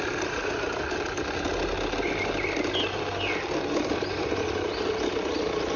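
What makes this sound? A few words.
truck horn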